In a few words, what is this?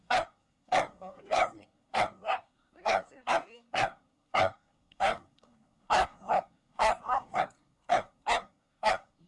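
dog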